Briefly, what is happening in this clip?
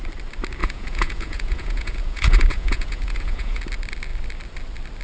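Wind rumbling on the camera microphone.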